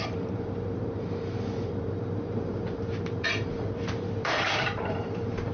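A metal serving utensil clinking and scraping against a stainless steel pan as pasta is spooned out: a sharp clink at the start, another about three and a half seconds in, and a longer scrape about four and a half seconds in.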